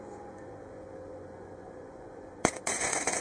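Harbor Freight Easy-Flux 125 flux-core wire-feed welder laying a tack weld on a stainless V-band clamp and mild steel pipe. A brief blip as the arc is struck about two seconds in, then the loud, even crackle of the arc for about a second and a half.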